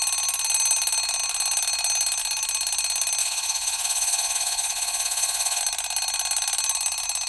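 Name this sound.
alarm clock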